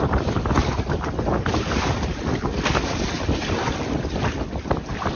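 Strong wind rushing over the microphone, with waves slapping and splashing against the sides of a skin-on-frame canoe and its outrigger float.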